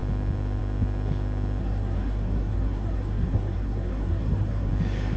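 Steady low electrical mains hum with faint room noise and a few soft clicks.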